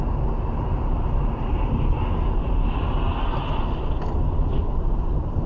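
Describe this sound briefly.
Steady road noise from inside a moving car: a continuous low rumble of tyres and engine, with no impact heard.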